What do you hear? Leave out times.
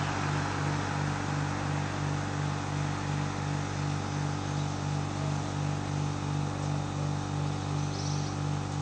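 A single car passing on the street below.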